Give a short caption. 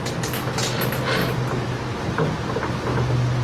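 Small metallic clicks and knocks of hand work on a metal lathe at its chuck.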